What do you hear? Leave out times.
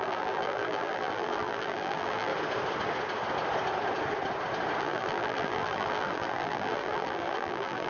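A 5-inch gauge live-steam model of a Stirling Single locomotive running along the track, heard from the riding truck close behind it: a steady running noise from the engine and the wheels on the rails.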